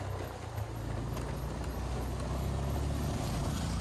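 Vehicle engine and road noise while driving along a road: a steady low hum, with a short rush of noise near the end.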